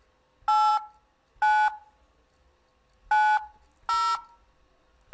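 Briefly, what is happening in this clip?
Telephone keypad touch-tones (DTMF) from a Skype dialpad.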